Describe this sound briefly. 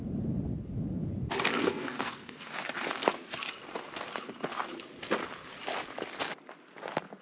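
Footsteps of hikers on a dirt trail through brush: irregular scuffs and clicks.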